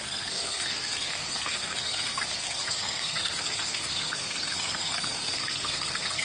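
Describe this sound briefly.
Steady sound of running, trickling water like a small stream, an even crackling hiss that holds without a break; no coot calls stand out.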